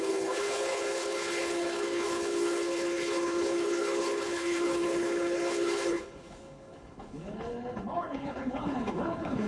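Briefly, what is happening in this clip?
Steam locomotive No. 190, a Baldwin 2-8-2, sounding one long blast on its chime whistle.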